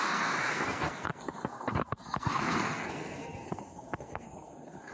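Small waves washing onto the beach, with wind gusting on the microphone and crackling through it.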